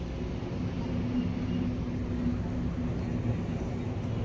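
Sport motorcycle engines running steadily at idle, a low even engine note with no revving.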